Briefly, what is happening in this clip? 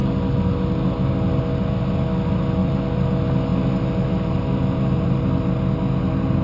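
Engine-driven inflator fans running steadily, blowing cold air into hot-air balloon envelopes on the ground, a constant motor drone.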